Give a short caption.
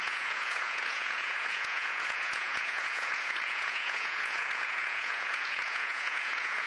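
A small audience applauding.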